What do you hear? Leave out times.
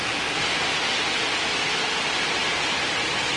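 GMC truck engine running steadily: a deep, even rumble under a loud, steady noise.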